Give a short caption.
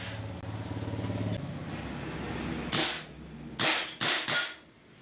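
CO2-powered Umarex Walther replica air pistol firing seven sharp shots.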